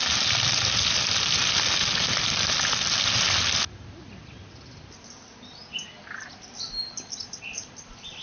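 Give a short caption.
Flour-coated carp pieces sizzling steadily as they deep-fry in hot oil in a pan.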